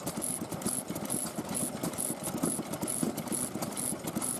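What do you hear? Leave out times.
Several old Japanese kerosene stationary engines (hatsudōki) running together in a steady mechanical din.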